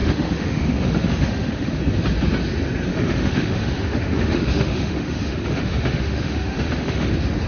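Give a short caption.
Freight train of loaded tank cars rolling past.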